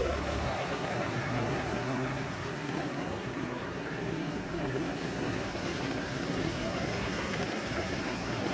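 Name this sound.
tractor engine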